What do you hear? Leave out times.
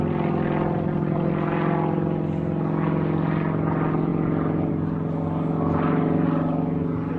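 Yakovlev Yak-55 aerobatic plane's nine-cylinder radial engine and propeller running overhead, steady in pitch.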